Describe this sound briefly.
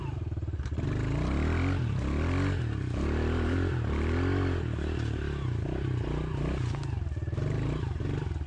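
A Honda pit bike's small four-stroke single-cylinder engine is being ridden over rough trail ground. It revs up and drops back again and again as the throttle is worked.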